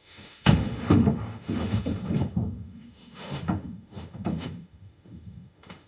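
Irregular wooden knocks, clunks and scrapes of boards and hand tools being handled, the loudest knock about half a second in.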